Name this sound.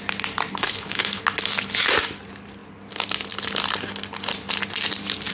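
foil wrapper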